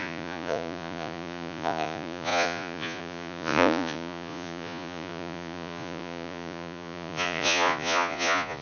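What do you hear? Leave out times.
Scattered metal knocks and clanks as a Ford Ranger's front wheel is taken off: the center cap is knocked free, the lug nuts come off and the wheel is pulled from the hub.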